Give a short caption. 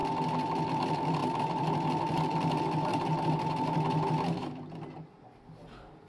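Domestic sewing machine stitching free-motion embroidery, running steadily at speed with a constant hum.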